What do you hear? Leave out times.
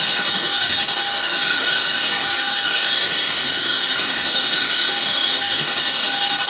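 Boeing CH-47 Chinook's twin turbines and tandem rotors running loud and steady, heard from inside the cabin with the rear ramp open. A steady high whine rides over a rapid pulsing of the rotor noise.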